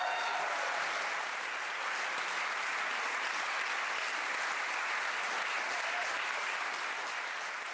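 Theatre audience applauding steadily, with a voice calling out briefly at the start; the applause fades away near the end.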